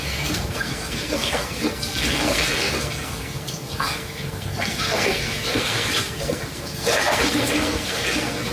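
Cats eating tuna from a small tin can: wet, irregular licking and chewing smacks, with small clicks of tongues and teeth against the can.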